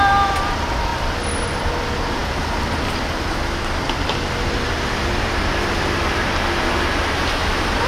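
Steady outdoor traffic and vehicle noise at an airport drop-off curb: a continuous hiss over a low rumble, without a break.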